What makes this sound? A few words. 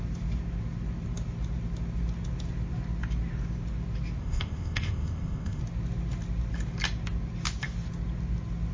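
screwdriver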